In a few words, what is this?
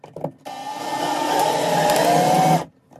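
power drill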